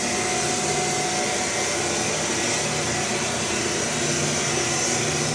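Electric walk-behind drum floor sander running and sanding bare wooden floorboards: a steady motor drone and whine over the hiss of the abrasive drum on the wood. It cuts off suddenly near the end.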